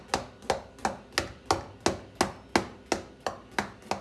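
A utensil poking holes into a chocolate cake in its baking pan: a steady run of sharp taps, about three a second.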